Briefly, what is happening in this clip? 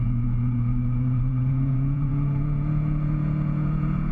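Sport-touring motorcycle engine running at a steady cruise, a continuous drone.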